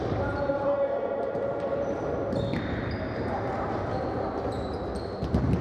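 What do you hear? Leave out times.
Indoor futsal play echoing in a large sports hall: the ball being kicked and bouncing on the court floor, shoes squeaking in short high chirps, and players shouting to each other.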